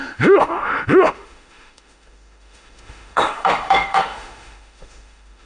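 Two loud bark-like animal calls about 0.7 s apart, each rising then falling in pitch. About two seconds later comes a quick run of four sharp, ringing knocks.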